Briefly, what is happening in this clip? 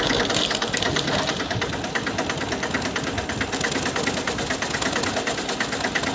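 A 1973 Yugoslav-made tractor's engine running at idle, its exhaust beating out rapid, even pulses into a balloon held over the upright exhaust pipe.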